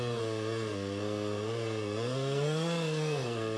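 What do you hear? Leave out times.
Homelite 240 two-stroke chainsaw cutting through a log, its engine pitch wavering up and down under load.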